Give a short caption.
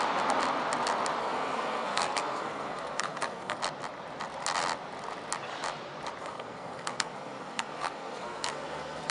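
Road bike riding along a city street, heard through a bike-mounted action camera: steady wind and road noise with many sharp clicks and rattles, and cars passing.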